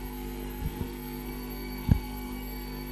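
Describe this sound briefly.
Low, steady electrical hum made up of several steady tones.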